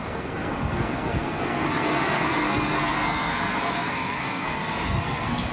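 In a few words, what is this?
bus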